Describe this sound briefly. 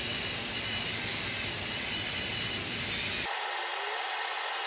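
Dremel-type rotary tool running steadily at a middling speed setting, its fine rubberized abrasive bit polishing carbon buildup off an aluminium cylinder head's combustion chambers.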